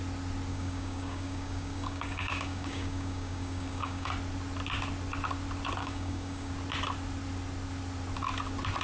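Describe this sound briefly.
Typing on a computer keyboard: irregular bursts of rapid keystrokes with short pauses between them, over a steady low hum.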